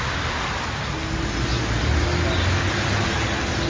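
City street traffic: cars and a bus idling and creeping in congested traffic, a steady low rumble, with a faint steady tone joining about a second in.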